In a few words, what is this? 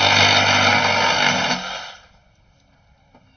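reciprocating saw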